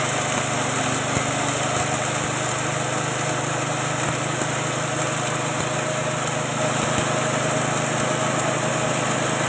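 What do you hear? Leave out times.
Small 6.5 hp petrol engine running steadily under load, driving the grinding mill of a 3-in-1 feed machine as ground meal pours out of its chute.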